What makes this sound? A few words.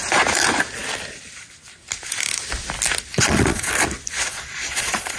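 ratchet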